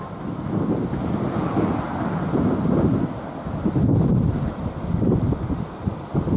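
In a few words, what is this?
wind noise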